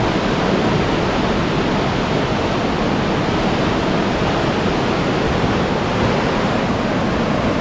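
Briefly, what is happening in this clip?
Barnafoss waterfall's torrent, the Hvítá river gushing through the lava, a steady rush of white water.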